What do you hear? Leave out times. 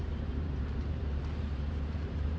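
Distant drone of a fast passenger ship's engines as it throttles up.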